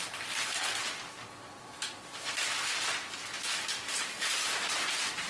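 Newspaper pages rustling and crinkling as they are handled and turned, in repeated short bursts.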